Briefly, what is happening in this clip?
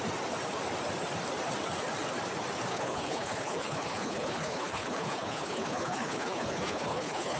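Steady rush of flowing river water.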